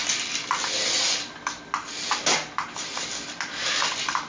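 Adventure Force mini RC truck's small electric motor and gears whirring in short spurts, with scattered clicks and knocks.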